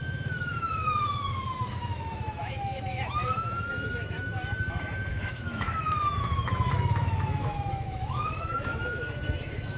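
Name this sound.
siren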